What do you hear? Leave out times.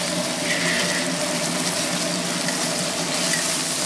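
Fish sizzling as it cooks on a hot grill, a steady hiss throughout.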